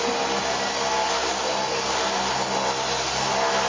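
Metro train running: a steady mechanical hum over an even rushing noise.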